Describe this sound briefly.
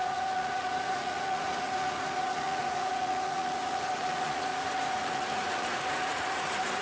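Horizontal multi-spindle gang drilling machine running, its row of drill spindles cutting holes through a round steel bar.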